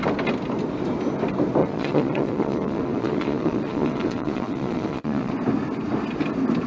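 Footplate of a BR Standard Class 9F steam locomotive running at speed: a steady, dense rattle and clatter of the cab and the wheels on the track, with many sharp clicks and knocks.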